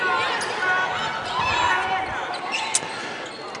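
Court sound from a live basketball game: a basketball dribbled on the hardwood floor, with faint voices and short high squeaks in the hall.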